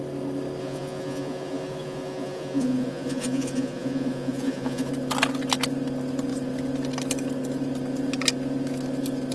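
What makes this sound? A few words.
cordless drill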